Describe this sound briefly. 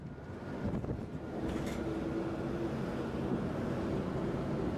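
Road and engine noise heard inside a moving car.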